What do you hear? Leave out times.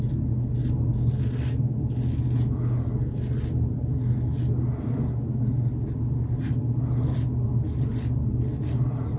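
Muhle R41 double-edge safety razor scraping through lathered stubble on the neck.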